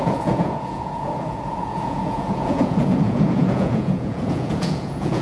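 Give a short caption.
Kawasaki–CRRC Sifang C151C metro train heard from inside the car as it accelerates away from a station.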